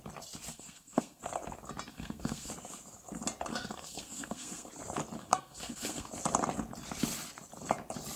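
Chocolate-coated snowball cookies tumbling in powdered sugar in a stainless steel bowl, tossed by a gloved hand: irregular soft knocks and taps of the cookies against each other and the bowl.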